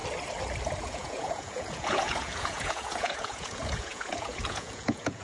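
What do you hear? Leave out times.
Shallow river water sloshing and splashing around a person wading and working a gold pan, with many short splashes throughout.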